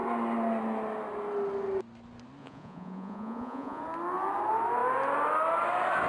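Lamborghini Murciélago LP640's V12 through a Fi valved catless exhaust, at first held high in revs with a note that sags slightly, then cut off abruptly about one and a half seconds in. After a moment the engine note rises steadily in pitch and grows louder as the car accelerates hard and approaches.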